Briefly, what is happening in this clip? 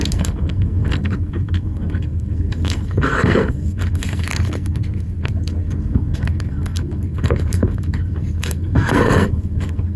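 Chef's knife sawing horizontally through an angel food cake, with a sheet of parchment paper crinkling under the hand that holds the cake down. Faint rustles and scrapes, with a few louder crackles.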